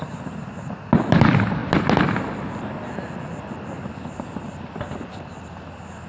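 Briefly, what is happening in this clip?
Aerial fireworks shells bursting.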